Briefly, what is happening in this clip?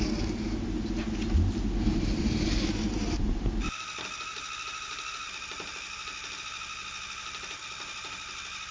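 Handheld electric rug-tufting gun running as it punches yarn into the backing cloth.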